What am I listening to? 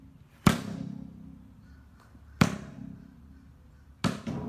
bouncing ball small echo
The sound of our basketball bouncing in a tall-roofed structure that produced a slight echo on the metal ceiling. Enhanced the echo noise with a reverb effect.
bouncing, bounce, dribble, ball, concrete, basketball, sport, basket, banging, dribbling